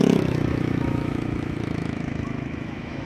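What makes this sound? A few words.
jet engine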